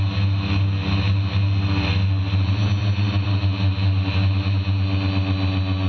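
DJI F450 quadcopter's four electric motors and propellers humming steadily in flight at a near-constant pitch, heard close up from the camera mounted on the drone.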